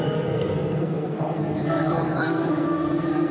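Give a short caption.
A pack of Legends race cars running together, their Yamaha four-cylinder motorcycle engines revving high. Several engines overlap, each rising and falling in pitch as the drivers accelerate and lift.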